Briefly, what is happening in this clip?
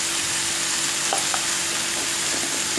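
Sliced snake gourd, potato and onion frying in oil in a steel kadai, a steady sizzle with a few faint clicks and a faint steady hum under it.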